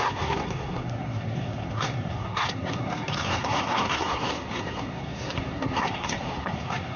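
Close-miked chewing of French fries, with a cluster of rustling and clicks right at the start as fries are taken from the paper cup, then scattered wet mouth clicks and smacks.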